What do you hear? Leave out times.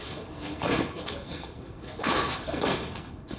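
Badminton rackets striking the shuttlecock during a doubles rally.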